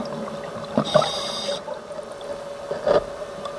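A scuba diver breathing through a regulator, heard underwater: a hiss of air about half a second in and short bubbling sounds, over a faint steady hum.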